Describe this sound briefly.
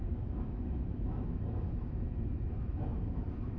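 Freight train running on the rails: a steady, loud, heavy rumble with rattling from the cars.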